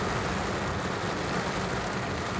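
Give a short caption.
Heavy rain pelting a moving car, heard from inside the cabin as a steady hiss and patter, mixed with the car's running and tyres on the wet road.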